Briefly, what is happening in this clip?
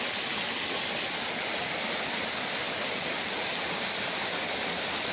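Basin fountain's row of low water jets splashing into the shallow pool, a steady rushing of water.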